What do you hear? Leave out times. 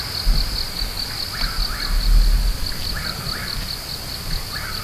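Night insects outdoors: a steady, high, rapidly pulsing cricket trill.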